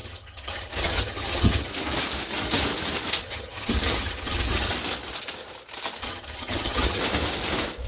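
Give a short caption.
Packaging and a padded coat rustling and crinkling as they are handled and unpacked.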